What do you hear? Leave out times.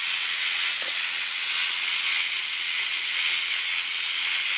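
Miniature live-steam locomotive hissing steam.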